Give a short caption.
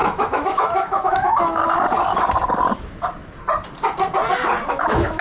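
Hens clucking and squawking in a coop.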